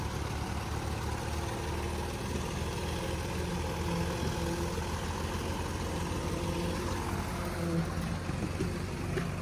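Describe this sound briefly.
Diesel tractor engines, a John Deere and a Sonalika, working hard under full load in a tractor tug-of-war.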